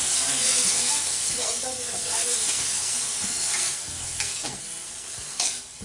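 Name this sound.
sizzling wok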